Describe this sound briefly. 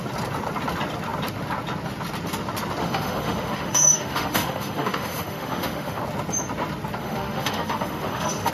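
Sany SY265C LC excavator's Cummins QSB6.7 six-cylinder diesel engine running steadily, a constant low hum.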